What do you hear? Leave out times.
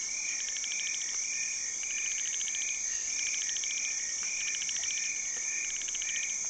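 Tropical rainforest chorus of insects and frogs.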